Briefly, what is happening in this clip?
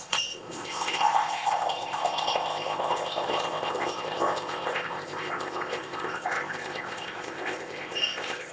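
Electric hot-water dispenser beeping as its button is pressed.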